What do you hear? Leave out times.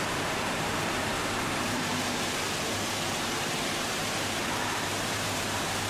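Automatic sawmill log-processing machinery running as a log is conveyed and fed through: a steady, dense mechanical noise.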